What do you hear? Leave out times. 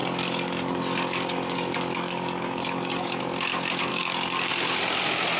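Engine running steadily to drive a wood chipper, with harsher grinding noise that comes and goes as branches are fed into the cutter.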